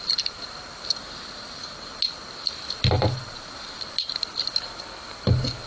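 Victorinox Swiss Army knives being handled and set down on a wooden table: scattered sharp metal clicks and two dull knocks, one about three seconds in and one near the end. A faint steady high whine runs underneath.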